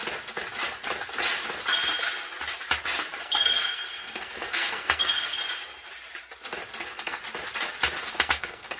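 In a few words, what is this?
pachinko machine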